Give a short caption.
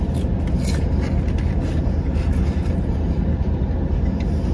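Steady low rumble of a car's running engine heard from inside the cabin, with faint scattered clicks and rustles.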